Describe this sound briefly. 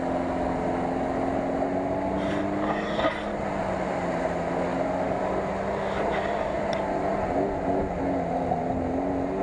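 Lada Niva (VAZ-2121) engine revving under load as the car works through deep mud ruts.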